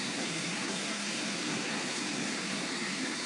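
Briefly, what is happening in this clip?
Small multirotor drone's propellers whirring steadily as it hovers, a constant buzz made of many tones held at one pitch.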